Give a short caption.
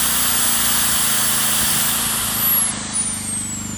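Ridgid corded drill running at full speed off a Firman W2000 inverter generator. Its motor gives a high whine that holds steady.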